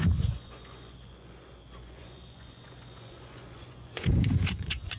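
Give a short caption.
Crickets trilling steadily.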